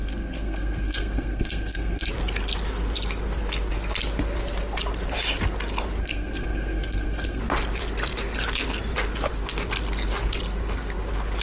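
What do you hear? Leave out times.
Two people eating mutton biryani with their hands: close-up chewing and lip-smacking with many short, irregular wet clicks, over a steady low hum.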